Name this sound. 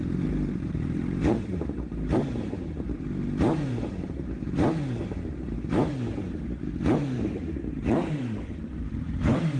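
motorcycle exhaust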